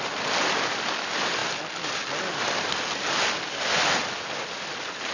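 Large white canvas tent being pulled and spread out close to the microphone: loud, continuous rustling and crumpling of the heavy fabric, starting suddenly and swelling in waves.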